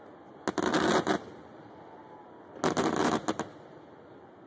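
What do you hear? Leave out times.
Aerial fireworks shells bursting.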